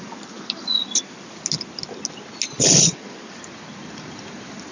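Boiled crawfish being peeled and eaten by hand: scattered small clicks and cracks of shell, and about three seconds in one short, loud rush of noise at the mouth.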